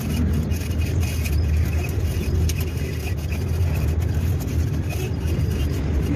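An Okuma Cavalla fishing reel being cranked by hand to wind line onto its spool, heard as light, irregular ticks and scrapes over a steady low rumble.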